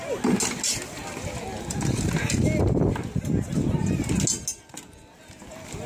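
Sparring weapons knocking against a shield, with a couple of sharp knocks in the first second, mixed with voices of fighters and onlookers.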